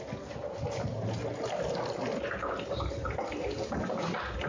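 Filtered water running in thin streams from a cotton-plugged plastic-bottle funnel into a plastic jar, splashing steadily as it drains through.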